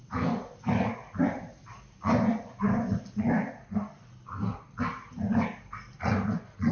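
A dog barking and growling in short bursts, about two a second, as it plays rough with a toy.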